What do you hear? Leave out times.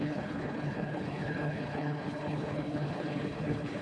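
Freight train of tank cars rolling past at close range: the steady rolling noise of steel wheels on rail, with faint steady tones running through it.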